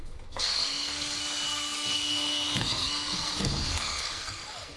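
Makita DFR450 cordless collated screw gun's motor starting up about half a second in and running at a steady high whine, dipping briefly near the middle as a screw is driven into plasterboard. The trigger is then released and the motor winds down in a falling whine.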